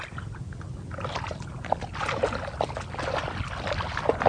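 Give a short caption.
Splashing and sloshing in shallow muddy water and wet mud as fish are grabbed by hand and dropped into a plastic bucket.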